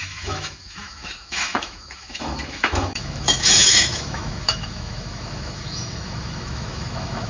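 Plates and cutlery clinking and knocking as dishes are set on a table, then rice being scooped from a pot onto a plate with a plastic paddle, with a short loud scrape about halfway through.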